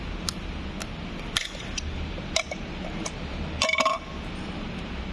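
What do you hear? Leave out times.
Small parts being handled: a few sharp clicks and light metallic clinks as an LED circuit board on its metal bracket is worked out of the scooter's wiring. The loudest clinks.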